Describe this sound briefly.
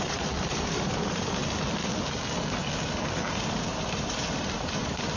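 Salmon pieces sizzling in a hinged wire grill basket over an open flame, a steady faint hiss.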